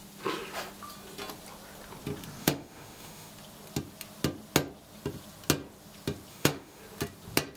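Small hammer striking the teeth of a Japanese ryoba saw blade against a steel anvil: about ten sharp, ringing metal taps at roughly two a second, then a short scrape as the blade slides on the anvil.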